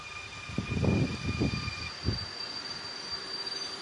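Double-deck electric regional train rolling past, its wheels knocking over rail joints in groups of low thumps, with a thin high steady whine above them.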